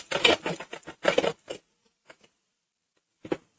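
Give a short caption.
Cloth rustling and scraping as thin fabric is flipped and smoothed by hand on a sewing-machine table, in two bursts.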